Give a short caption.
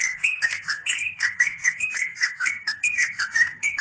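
Caged yellow-vented bulbul (trucuk) singing: a few short calls.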